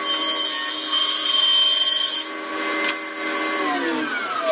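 Table saw running at full speed and ripping through a board along its fence. About three and a half seconds in it is switched off and its motor note falls as the blade winds down, with a sharp knock near the end.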